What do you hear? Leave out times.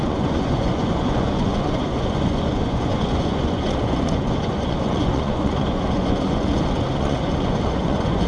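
Small piston engine of a 1938 Piper J-3 Cub at low landing power, heard through heavy wind rush on an outside-mounted camera through the approach, touchdown and ground roll.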